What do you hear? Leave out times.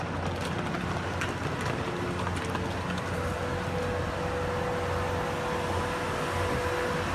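Skid steer engine running steadily with a low hum while wet concrete feeds down a chute from its mud bucket.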